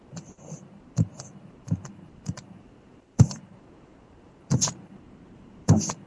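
About ten sharp, separate clicks at a computer, irregularly spaced, some in quick pairs, the loudest about three and a half, four and a half and five and a half seconds in.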